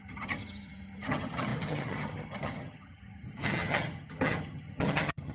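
Geesinknorba Combi-split bin lifter on a Geesinknorba GPM IV refuse truck raising and tipping a wheelie bin, over a steady hum from the truck. Rubbish clatters from the bin into the hopper, with a run of loud knocks about three and a half seconds in, and the sound cuts off abruptly near the end.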